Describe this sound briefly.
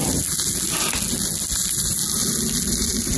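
Steak sizzling on a hot iron griddle plate, a steady hiss.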